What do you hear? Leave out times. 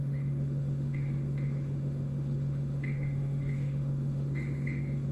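Magnetic stirrer running under a flask: a steady low electrical hum, with faint short high ticks at irregular intervals.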